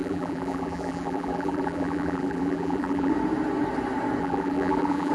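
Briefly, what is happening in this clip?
A film soundtrack played over theatre speakers: a steady rumbling drone with held low tones, slowly growing louder.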